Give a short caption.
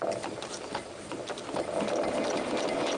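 Janome 6600 domestic sewing machine stitching free-motion quilting with a ruler foot.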